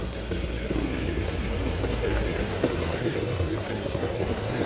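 Heavy rain pouring onto a city street and pavement, a steady hiss, over a low rumble of passing road traffic.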